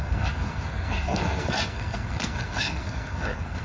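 Wind rumbling on the microphone, with a few sharp slaps about a second and a half and two and a half seconds in and brief distant voices.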